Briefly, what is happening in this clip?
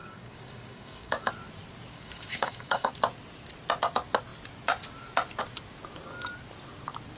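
Soft calls from a peahen and her peachick.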